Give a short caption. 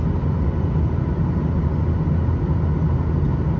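Cabin noise of a Boeing 737-800 in the climb after takeoff: its CFM56-7B turbofan engines and the airflow give a steady low rumble, with a few faint steady hums above it.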